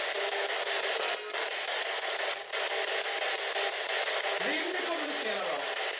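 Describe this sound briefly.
P-SB11 spirit box sweeping through radio stations.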